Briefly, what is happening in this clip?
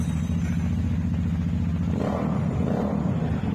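Benelli Motobi 200 EFI's single-cylinder engine idling steadily.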